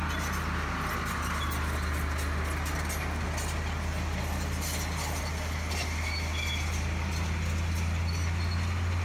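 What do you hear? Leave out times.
GMC bucket truck running with a steady low drone while its boom is hydraulically raised and swung.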